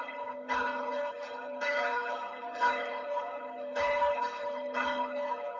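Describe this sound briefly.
A set of four hand-rung church bells ringing continuously. The largest is an A3 (La3) bell cast by De Poli in 1921.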